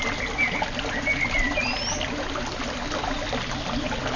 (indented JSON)
{
  "title": "Veuvey-sur-Ouche, France - Veuvey mill",
  "date": "2017-06-15 12:44:00",
  "description": "In the Veuvey mill, water is flowing quietly. It's a sunny and pleasant day near this small river.",
  "latitude": "47.19",
  "longitude": "4.71",
  "altitude": "318",
  "timezone": "Europe/Paris"
}